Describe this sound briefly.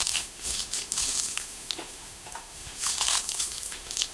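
Sauced stir-fried ramen noodles being lifted and stirred with wooden chopsticks in a ceramic bowl, giving irregular bursts of wet squishing.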